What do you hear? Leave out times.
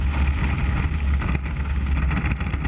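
Mini Cup race car's 600cc engine running hard and steady at racing speed, heard close up from the car's hood, with a heavy deep rumble underneath.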